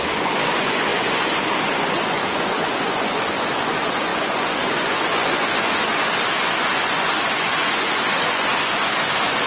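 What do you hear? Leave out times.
Small gorge waterfall rushing steadily: an even noise of falling water.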